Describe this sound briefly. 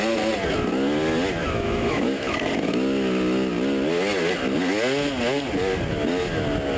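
Dirt bike engine revving up and down continuously as it is ridden along a trail, its pitch rising and falling with throttle and gear changes.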